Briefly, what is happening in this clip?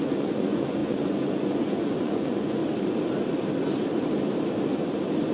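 Steady airliner cabin noise in flight: jet engines and airflow rushing past the fuselage, heard from a window seat over the wing.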